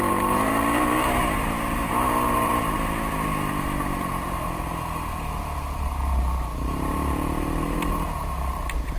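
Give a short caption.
GasGas dirt bike engine revving up and easing off as it is ridden along a trail.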